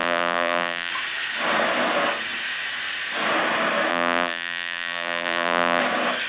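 Water spray striking a wet window pane, a steady hiss that swells and eases about every two seconds as the jet sweeps back and forth across it.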